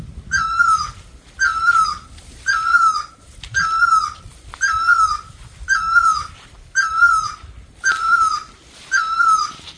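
An animal call repeated at an even pace, about once a second: each a short, slightly falling, buzzy note, ten in a row.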